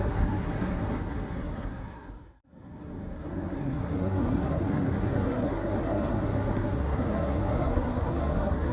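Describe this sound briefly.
Honda scooter riding through traffic.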